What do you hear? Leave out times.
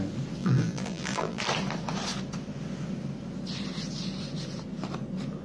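Glossy magazine pages being turned and smoothed flat by hand.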